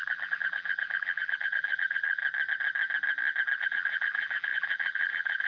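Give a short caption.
Frog calling in long, fast pulsing trills, one after another.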